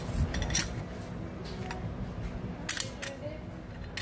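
Sharp metallic clicks and clacks, a handful spread unevenly with a quick double click about three seconds in, as a steel scaffold caster with a brake lever is handled and turned over by hand.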